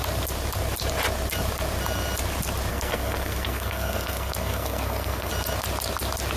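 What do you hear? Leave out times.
Baby monkey grooming a white-furred pet, making quick, irregular clicks and smacks as it picks through the fur with its hands and mouth.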